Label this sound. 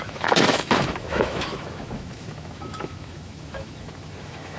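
dome light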